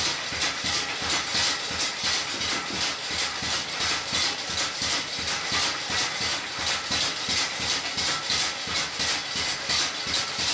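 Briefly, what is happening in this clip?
Motor-driven chilli pounding machine running: a steady mechanical clatter of rapid, regular knocks as the pestle pounds red chillies in the mortar bowl, with the belt and flywheel turning.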